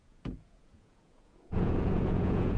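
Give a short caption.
A few sharp knocks of a windshield scrubber against the glass, heard from inside the pickup's cab.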